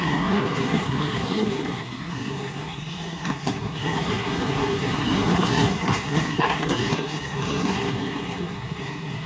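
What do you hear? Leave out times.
JCB backhoe loader's diesel engine running hard and revving up and down as the machine digs and pushes earth.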